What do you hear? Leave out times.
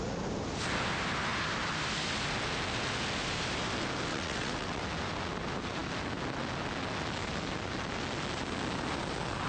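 Freefall wind rushing over a skydiver's camera microphone: a loud, steady rush of air that swells and eases several times.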